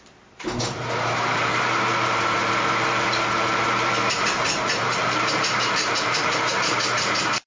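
Turning tool cutting the end of a spinning 13-inch rough log on a wood lathe running at about 317 rpm, with a fast even knocking about five times a second as the tool meets the out-of-true surface once per turn, over the hum of the lathe's drive. It starts about half a second in and cuts off suddenly near the end.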